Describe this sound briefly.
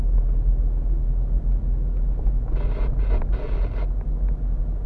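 Car driving on a wet, rough street, heard from inside the cabin: a steady low rumble of engine and tyres with frequent knocks and clatter from the road surface.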